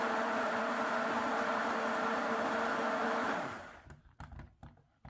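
Hand-held immersion (stick) blender running steadily in a bowl, blending chestnut-and-lye paste into soap oils to bring them to emulsion. It is switched off about three and a half seconds in, and a few light clicks and knocks follow.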